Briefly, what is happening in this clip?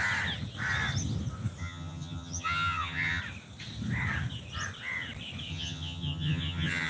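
Crows cawing over and over, with other birds calling among them.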